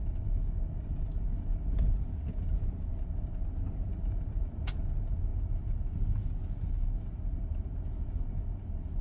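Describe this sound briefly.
Rexton Sports pickup driving off-road.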